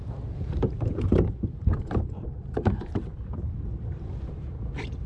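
Irregular knocks and clatter inside a kayak, about seven sharp hits spread unevenly, as a hooked fish is handled and unhooked on board, over a low steady rumble.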